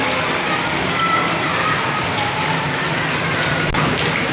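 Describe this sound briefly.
Heavy rain falling in a steady hiss.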